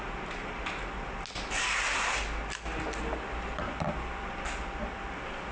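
Hand crimping tool squeezed shut on an RJ45 plug to crimp it onto network cable: a short loud rasp about one and a half seconds in, then a few sharp clicks just under two seconds later.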